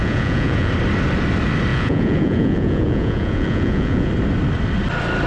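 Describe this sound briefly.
Wind buffeting the microphone of a camera moving at cycling speed alongside road bikes: a steady loud rumble, with a thin high tone over parts of it.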